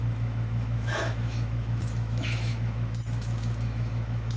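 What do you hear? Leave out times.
A metal wallet chain hanging from jeans jingles lightly and repeatedly with each push-up rep, with a few short strained exhales from the man doing the push-ups now and then, over a steady low hum.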